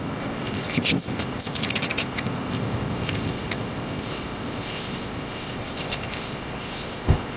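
Hummingbirds chattering as they chase each other at a feeder: rapid trains of high, sharp chips in two bursts, one about half a second in and a shorter one about five and a half seconds in.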